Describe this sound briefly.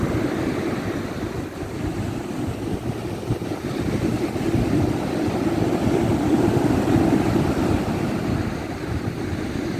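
Ocean surf breaking on a sandy beach.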